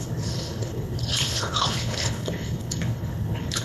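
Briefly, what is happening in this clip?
A person biting into and chewing a flour-tortilla burrito: irregular wet mouth clicks and smacks.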